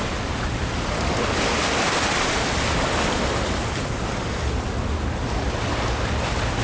Jay St, Brooklyn, NY, USA - East River waves
The sound of waves, East River, Brooklyn.